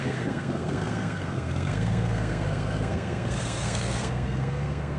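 Honda Gold Wing GL1800's flat-six engine running as the motorcycle pulls away at low speed, its low hum swelling a little about two seconds in. A faint wavering whine sits above it, and a short hiss comes about three and a half seconds in.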